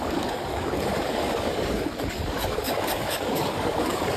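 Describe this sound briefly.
Sea water sloshing and splashing as horses wade through the shallows, with wind gusting on the microphone.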